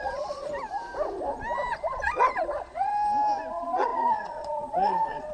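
A yard of harnessed sled dogs howling and whining together, many overlapping rising and falling calls, with a few sharp barks or yips among them.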